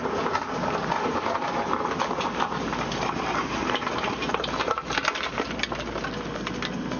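John Deere 135P turbodiesel excavator running at a dig site, with frequent sharp knocks and clatter throughout.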